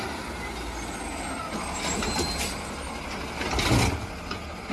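Garbage truck with an automated side-loading arm running: a steady low engine rumble, with a louder rush of noise about four seconds in as the lifting arm reaches out to the bin.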